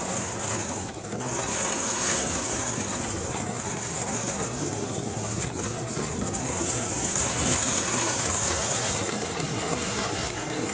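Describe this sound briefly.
Strong gusting wind buffeting the microphone, a loud, steady rushing rumble, over choppy lake water with whitecaps.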